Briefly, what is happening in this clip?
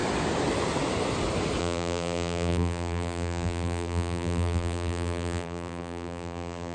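Fast mountain river rushing over rocks in whitewater.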